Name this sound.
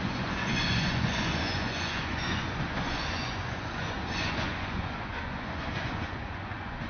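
freight train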